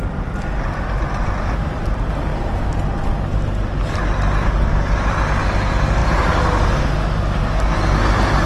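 Heavy diesel vehicles, lorries, running with a steady low engine hum, and a hiss that swells about three and a half seconds in.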